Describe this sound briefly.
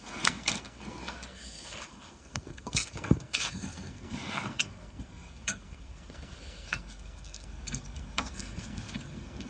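A metal spoon clinking and tapping against a plate and bowl while eating, in scattered sharp clicks.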